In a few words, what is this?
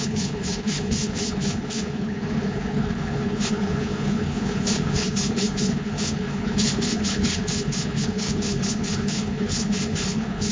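airbrush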